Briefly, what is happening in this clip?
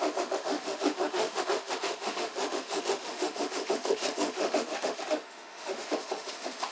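Cloth and gloved hand scrubbing the surface of a leather sofa in quick back-and-forth strokes.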